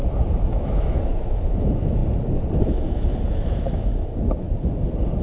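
Wind buffeting the microphone of a camera on a paraglider in flight: a steady low rumble.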